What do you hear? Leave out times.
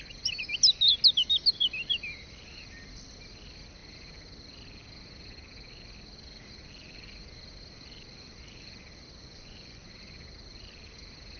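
Crickets trilling steadily.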